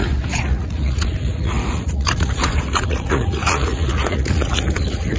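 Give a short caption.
Sika deer biting and chewing deer crackers (shika senbei) close to the microphone: a run of irregular dry crunches and nibbling sounds.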